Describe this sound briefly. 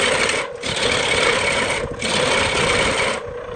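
Wood lathe spinning a large wooden blank while a hand-held turning tool cuts into it: a steady motor hum under the coarse scraping and rasping of the tool shearing off chips.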